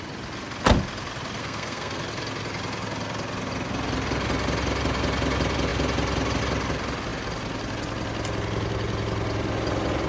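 Isuzu Elf truck's engine idling steadily, with a single sharp click about half a second in.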